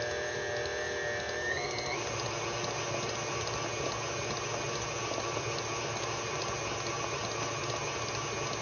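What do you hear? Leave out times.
Electric tilt-head stand mixer running, its beater whipping cake batter in a steel bowl.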